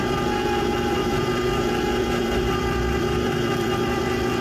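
Electric can opener running steadily as it cuts open a can, a constant motor hum.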